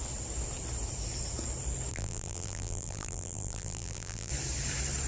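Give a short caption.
Steady high-pitched insect chorus in tropical forest.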